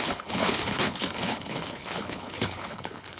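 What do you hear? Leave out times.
Plastic mailer bag crinkling and rustling in irregular bursts with sharp crackles as it is opened and rummaged through by hand.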